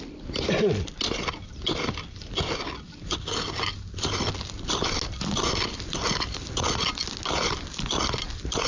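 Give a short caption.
Short-handled hand pick digging into stony, gravelly soil: irregular strikes and crunching scrapes of metal through dirt and pebbles.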